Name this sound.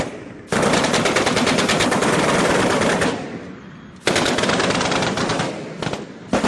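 machine gun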